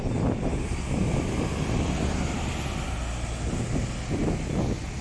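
Steady low rumble of city road traffic, with a couple of brief swells, one about four seconds in.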